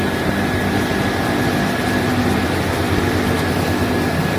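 Steady, continuous drone of rice-mill machinery running, with a low hum and a faint steady high whine.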